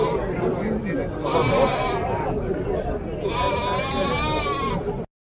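Sardi rams bleating: two calls, the second longer and quavering, over the murmur of a crowd.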